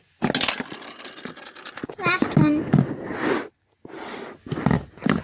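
A child's voice making a few short sounds that aren't clear words, mixed with several sharp knocks and taps in a small room.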